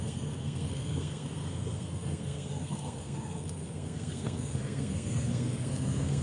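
Outdoor ambience by a lake: a steady low rumble with faint high chirps about two and a half seconds in.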